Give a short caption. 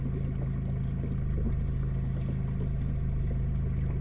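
Fishing boat's motor running steadily at trolling speed, a low even drone.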